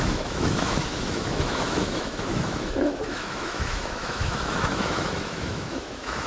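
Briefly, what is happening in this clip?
Skis sliding and scraping over packed, chopped-up snow on a steep run, in uneven surges, with wind rushing over the camera microphone.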